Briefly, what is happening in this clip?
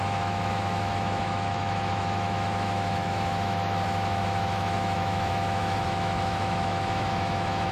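Buckeye Dream Machine powered parachute's engine and propeller running steadily in flight.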